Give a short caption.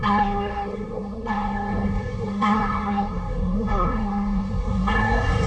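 Church bells pealing.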